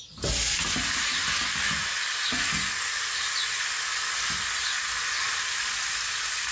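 Thin layer of raw ground beef on a flour tortilla sizzling in olive oil as it goes meat-side down into a hot nonstick frying pan. The sizzle starts suddenly about half a second in and then holds steady. It is the little noise that shows the pan is hot enough; without it the pan would be cold.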